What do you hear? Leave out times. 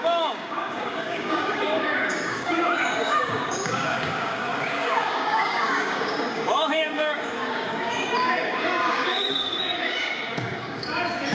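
Youth basketball game in a large gym: a basketball bouncing on the hardwood floor among scattered short knocks and squeak-like streaks, with players and spectators calling out and talking indistinctly, all echoing in the hall.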